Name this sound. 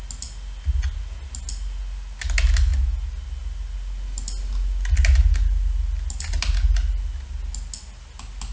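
computer keyboard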